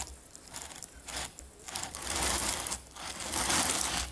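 Stone slabs linked by rubber bands being dragged along a board, scraping in irregular jerks as each one sticks and slips in turn, over a steady low hum.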